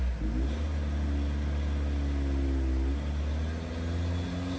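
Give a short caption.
Rotrex-supercharged 1995 Mazda Miata's 1.8-litre four-cylinder revving under load on a dyno.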